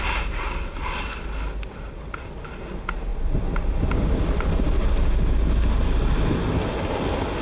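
A 4WD's engine running under load as it drags a fallen tree trunk along a dirt track on a tow strap, with the log scraping over leaf litter and a few sharp cracks in the first half. A low rumble swells toward the middle.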